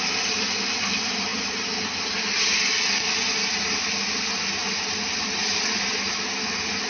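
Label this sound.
frying food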